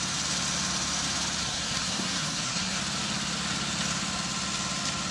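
Miniature park train's locomotive engine running with a steady low hum as it pulls its loaded passenger cars slowly along the track.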